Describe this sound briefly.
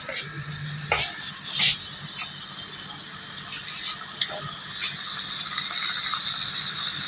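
Potato patties frying in hot oil in a pan: a steady sizzle that grows louder as more patties go in.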